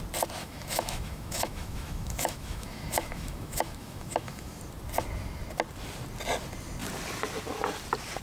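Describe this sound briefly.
Knife chopping an onion on a wooden board.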